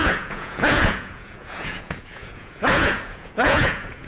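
Two pairs of hard punches landing on a trainer's body bag, each blow with a sharp grunted exhale.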